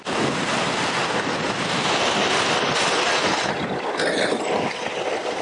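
Sherp amphibious ATV with its engine running, its large tires churning and splashing water as it climbs out of open water onto the ice edge. The loud splashing starts suddenly about half a second in and eases off near the end.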